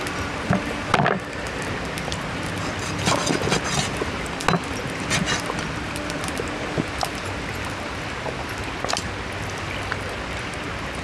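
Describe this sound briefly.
A cleaver and a knife cutting raw pork belly on a wooden chopping block.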